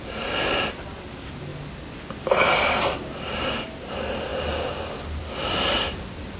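A person breathing close to the microphone: four or five audible breaths, the loudest just before the middle, beginning with a sharp click.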